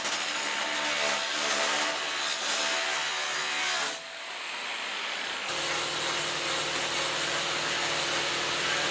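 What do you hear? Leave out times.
Large Makita angle grinder with a cut-off wheel cutting through rusty steel plate: a harsh grinding hiss over a motor whine that sags and recovers as the wheel is loaded.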